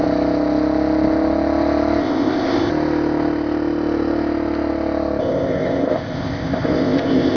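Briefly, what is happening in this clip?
A small off-road vehicle's engine running at a steady pitch while it is ridden over rough ground, with knocks and rattles.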